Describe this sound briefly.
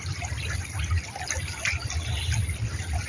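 Stream water trickling steadily, under a low, uneven rumble with scattered small clicks.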